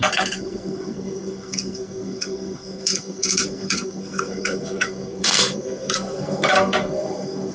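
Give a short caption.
Irregular metallic clicks and scrapes of a metal hand tool working against the aluminium valve head of a GOMCO 3060 diaphragm suction pump, picking out caked dirt that has clogged its flapper valve and left the pump weak.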